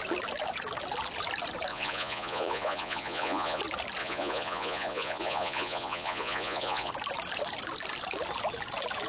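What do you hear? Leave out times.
Brook babbling steadily: a continuous trickle of water full of quick little gurgles.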